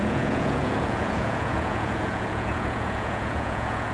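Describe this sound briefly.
Mini excavator's diesel engine running steadily as the boom, bucket and swing are worked.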